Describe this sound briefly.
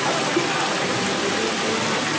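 Steady outdoor background hiss.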